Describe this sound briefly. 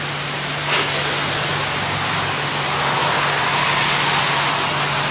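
Two rubber balloons joined by a tube.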